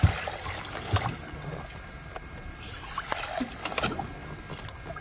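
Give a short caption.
Paddle strokes in water.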